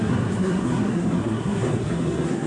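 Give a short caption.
A pack of BriSCA F1 stock cars' V8 engines racing, loud and continuous, with several engine notes rising and falling as the cars rev through the bends.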